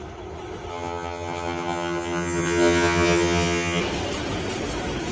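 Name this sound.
freight train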